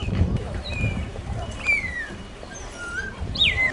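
Birds calling outdoors: a handful of short whistled chirps that slide up or down in pitch, the loudest a falling whistle near the end, over a low background murmur.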